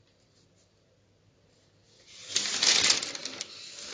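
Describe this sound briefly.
Large sheets of pattern paper rustling and crinkling as they are pressed flat and handled, with a plastic ruler shifted across them.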